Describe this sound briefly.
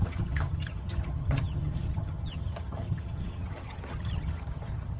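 Stand-up paddle board being launched off a wooden dock.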